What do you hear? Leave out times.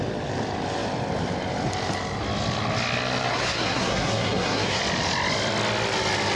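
Paramotor engine and propeller running at flying power, its pitch sliding up and down again and again as the machine passes back and forth near the microphone.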